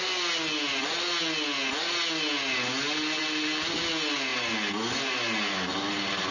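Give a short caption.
Yamaha 125Z two-stroke single-cylinder engine being blipped over and over, its pitch rising and falling back each time, with a few brief held high revs.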